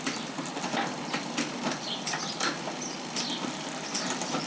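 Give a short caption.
Chain and derailleur gears of a Dawes Galaxy touring bicycle running on a workstand: a steady whir of the chain over the sprockets and derailleur, with many irregular sharp clicks and ticks, as the gear setup is checked.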